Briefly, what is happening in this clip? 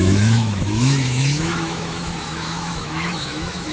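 Off-road vehicle engine revving hard as it climbs a dirt track.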